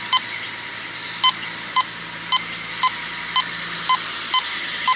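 Teknetics Omega 8500 metal detector beeping as its coil is swept back and forth over a buried target: about ten short beeps of the same pitch, roughly two a second. The signal marks a target reading in the dime-to-quarter range that now and then drops to zinc.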